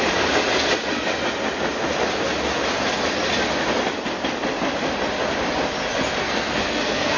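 Freight train rolling past close by: the steady noise of the freight cars' steel wheels running on the rails, with a brief dip in level near the end.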